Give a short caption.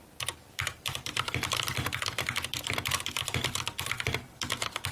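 Fast typing on a GK61 60% mechanical keyboard with Kailh Brown tactile switches and PBT keycaps.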